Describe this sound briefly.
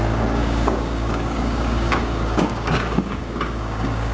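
Kobelco mini excavator's diesel engine idling steadily, heard up close through its open engine cover.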